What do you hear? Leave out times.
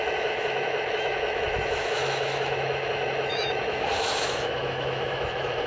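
Small electric gear motors of a 1:16 RC recovery tank model's crane whining steadily as it lifts a jeep, with a low hum that rises and falls and a few sharp clicks.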